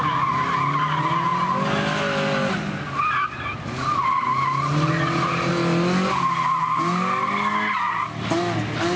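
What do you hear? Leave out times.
Mazda Miata's four-cylinder engine revving up and down as it is driven hard around an autocross course, with tires squealing through the corners.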